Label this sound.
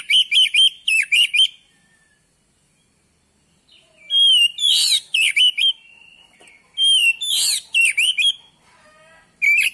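magpie-robin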